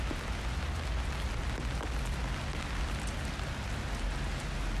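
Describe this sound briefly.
Steady rain on a city street: an even hiss of rainfall with sharp ticks of single drops at irregular intervals, over a low rumble.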